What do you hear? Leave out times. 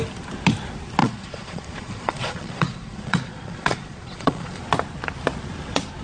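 Steady chopping.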